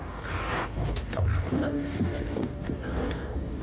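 A few light clicks and knocks, spread out, from parts and drawers being handled at a service van's drawer cabinet.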